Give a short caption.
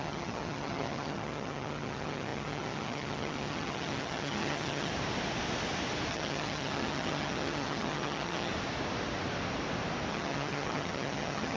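Steady rush of ocean surf breaking on rocks and sea stacks, an even noise with no let-up.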